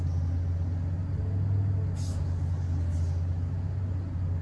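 Komatsu PC3000 mining excavator heard from inside its cab while digging: a steady, low engine drone, with a couple of brief hisses about two and three seconds in.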